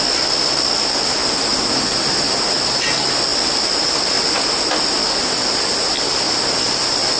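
Steady high-pitched insect chorus, an even chirring that does not change, with two faint clicks about three and five seconds in.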